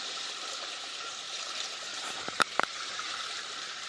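Steady rush and slosh of fast-flowing floodwater being waded through, with two sharp clicks in quick succession a little past halfway.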